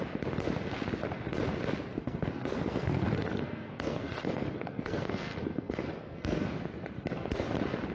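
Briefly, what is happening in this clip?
Many fireworks and firecrackers going off together in a dense, unbroken barrage of bangs and crackles.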